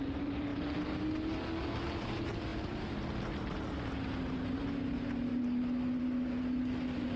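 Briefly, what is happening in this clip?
Open-wheel race car's engine heard onboard at speed, holding a steady note.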